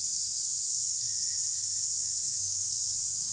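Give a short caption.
Steady, high-pitched chorus of insects droning without a break, with a few faint short chirps now and then.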